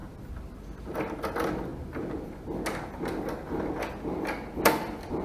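A wooden hotel-room door being handled and pushed shut, with sharp clicks from its latch, the loudest about four and a half seconds in and again just before the end.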